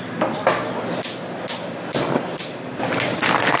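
Gas range burner's spark igniter clicking about twice a second, six or so sharp ticks, until the burner lights near the end.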